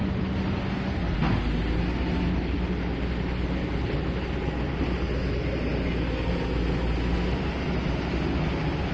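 Tracked excavator's diesel engine running steadily, its low hum deepening about one and a half seconds in, with one short sharp knock at that moment.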